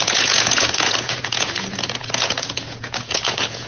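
Packaging of a pack of felt stickers crinkling and rustling in the hands as it is opened, in irregular bursts of crackle, busiest in the first second or so and again past the middle.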